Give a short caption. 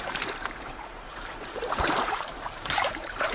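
Water splashing and dripping as a net is hauled up out of a dam.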